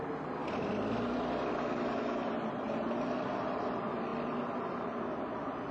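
Diesel engine of a double-decker bus passing close by and pulling away. It gets louder about half a second in, then fades slowly as the bus moves off.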